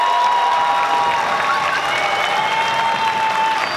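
Audience applauding and cheering at the end of a massed student string orchestra's piece, with a few long held tones over the clapping.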